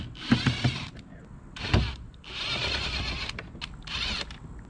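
Cordless driver with a T15 Torx bit running in three short bursts, whining as it backs small screws out of a plastic truck tow-mirror housing. There are a few clicks of the plastic being handled early on and a knock about 2 s in.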